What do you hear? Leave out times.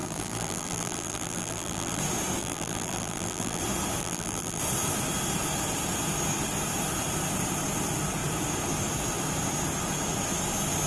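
Jet airliner's engines running steadily at idle after pushback, a constant rushing noise with a high-pitched turbine whine.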